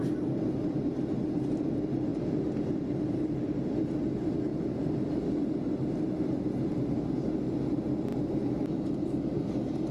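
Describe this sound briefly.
Steady cabin noise inside a Boeing 737-400 on its approach to land: its CFM56-3 turbofan engines and the air rushing past the fuselage make a constant low hum.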